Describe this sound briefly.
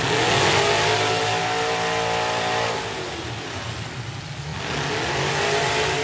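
Demolition derby vehicle engines running over a steady low rumble.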